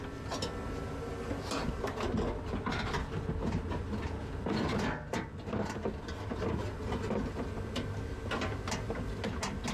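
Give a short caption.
Clicks, knocks and clanks of the sheet-metal cover of a Toyota Prius hybrid battery pack being worked loose by hand.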